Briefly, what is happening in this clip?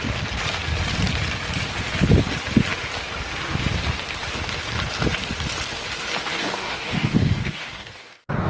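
Riding a rattly rental bicycle: wind on the microphone with scattered knocks and clatter from the bike over the road.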